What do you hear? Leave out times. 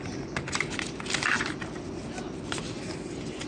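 Clear plastic blister packaging and a folded paper instruction leaflet being handled.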